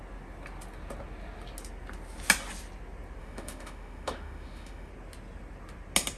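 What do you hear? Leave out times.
Light clicks and taps of a white ladle against a steel pot and a cup as hot atole is ladled out.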